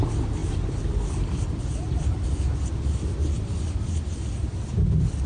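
Cat purring in a steady low rumble close to the microphone while fingers scratch its fur, with a faint rubbing, scratching sound over it. A soft, louder bump about five seconds in.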